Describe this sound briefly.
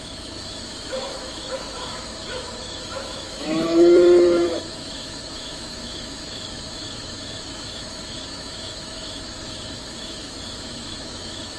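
Domestic cattle in a herd.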